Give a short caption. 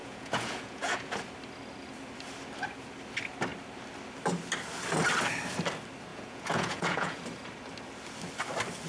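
Scattered knocks and scrapes as a deer carcass on a metal game cart is hauled up onto a pickup's tailgate, the cart frame and body dragging against the truck.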